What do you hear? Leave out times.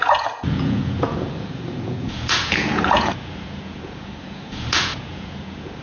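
Chicken eggs being cracked against a glass bowl and dropped in.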